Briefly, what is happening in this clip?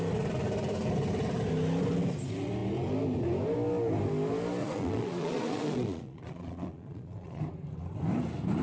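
Mustang drag car's engine revved repeatedly, its pitch rising and falling in a string of blips.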